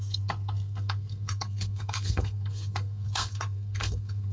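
Irregular small clicks and ticks of a screwdriver working a screw to fasten a transformer to a board, with one sharper click a little past the middle, over a steady low hum.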